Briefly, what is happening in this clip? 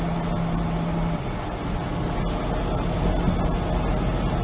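Loaded semi truck cruising at highway speed: steady engine drone and road noise heard inside the cab.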